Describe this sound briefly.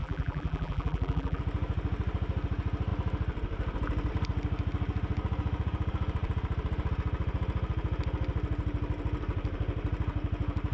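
Royal Enfield Bullet 500 EFI's single-cylinder engine running as the motorcycle is ridden, with an even beat of separate firing strokes throughout.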